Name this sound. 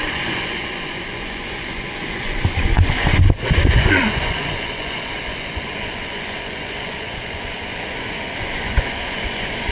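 whitewater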